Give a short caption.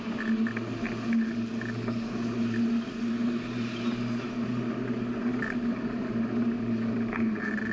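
Steady droning hum and rumble of a bicycle being ridden along a paved path, with scattered light ticks.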